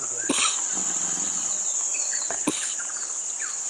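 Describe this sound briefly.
Steady, high-pitched drone of insects in the forest.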